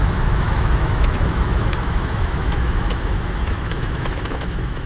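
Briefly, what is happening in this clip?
Bundled matchsticks burning in a large flare.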